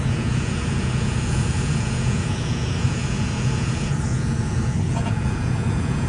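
Hot air rework station blowing, a steady hiss with a low hum underneath, while the TriStar charging chip is heated off the board.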